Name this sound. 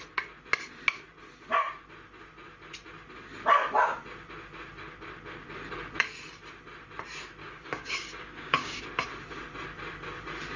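spatula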